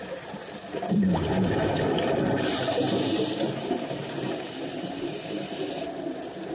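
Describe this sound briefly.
Underwater sound of a scuba diver breathing through a regulator.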